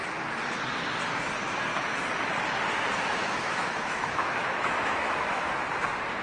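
Steady hiss of city street traffic, with a few faint short ticks in the second half.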